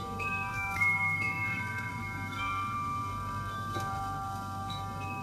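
Wind chimes ringing faintly, struck every second or so, several clear notes overlapping and each ringing on for seconds; the loudest strike comes about half a second in.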